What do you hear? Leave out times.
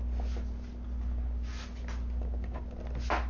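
Light handling sounds of a plastic generator control panel while a small washer is fitted onto a toggle switch by hand: faint rustles and small clicks.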